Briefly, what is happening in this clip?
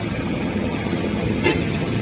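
Heavy Hino truck's diesel engine running slowly as the truck crawls around a tight hairpin, with other road traffic and a few short, sharp sounds.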